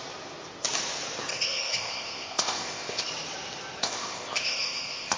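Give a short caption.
Doubles badminton rally.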